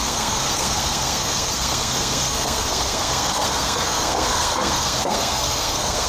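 Light clicks and knocks of a Jeep headlight's retaining ring and small screws being handled: a few sharp clicks, bunched between about three and a half and five seconds in, the last the loudest, over a low steady hum.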